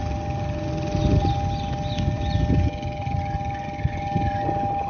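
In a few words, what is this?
level crossing alarm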